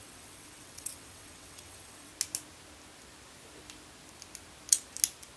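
Plastic Lego bricks clicking as they are pressed together and handled. There are two sharp clicks about two seconds in and two more near the end, over faint steady room hum.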